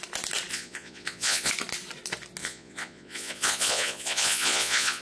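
Foil wrapper of a Magic: The Gathering collector booster pack crinkling and tearing as it is opened by hand, in irregular crackles with short quieter gaps.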